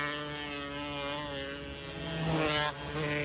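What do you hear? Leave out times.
270 micro sprint cars lapping a dirt oval, engines running hard throughout.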